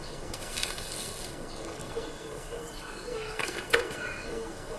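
A wooden spatula stirring thin sauce in a frying pan, with a single sharp knock just before four seconds in.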